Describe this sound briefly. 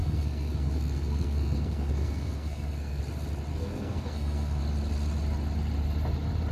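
Caterpillar 320L hydraulic excavator working: its diesel engine runs steadily with a deep hum, the note shifting in strength as the arm digs, swings and dumps soil.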